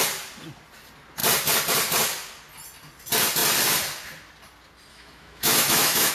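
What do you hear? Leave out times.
Pneumatic impact wrench hammering in four short bursts of rapid blows, with brief pauses between them.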